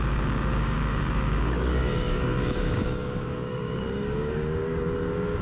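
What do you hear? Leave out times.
Yamaha PW50 mini dirt bike's small two-stroke single-cylinder engine heard up close from on the bike.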